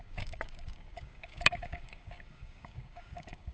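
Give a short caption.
Downhill mountain bike ridden fast over rough dirt trail and wooden boardwalk: irregular clatter and knocks from the chain, suspension and tyres as they hit bumps, over wind noise on the microphone.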